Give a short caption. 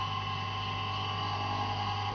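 Steady mechanical hum from a running motor: a low drone with a few held higher tones, unchanging throughout.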